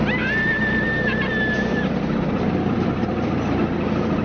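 Wind rushing over the microphone and a motorbike engine running during a ride. A high, held squeal sounds for about two seconds near the start.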